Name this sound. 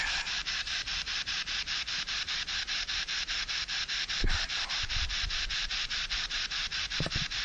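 static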